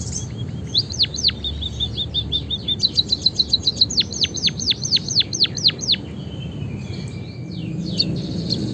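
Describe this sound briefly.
White-headed munia singing.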